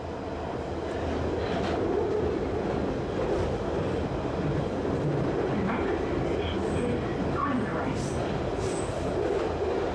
Soundscapes > Urban
London Underground last Train, Bethnal Green Area, UK
Recording from a late night tube train on the London Underground. Somewhere in the Bethnal Green Area, London. UK. 12/12/25
tube, mechanical, Underground, metro, loud, train, Londonunderground